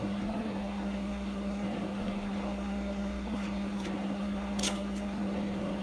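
Steady machine hum: one constant low tone over a faint hiss, with a few faint clicks about four and a half seconds in.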